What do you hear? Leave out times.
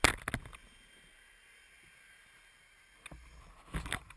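Underwater recording of spearfishing gear: sharp knocks and clatters over a low rush of water.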